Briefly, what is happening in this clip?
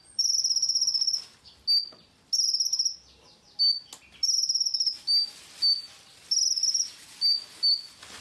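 Small songbird singing high and loud.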